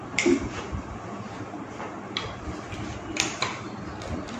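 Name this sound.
balloon on bottle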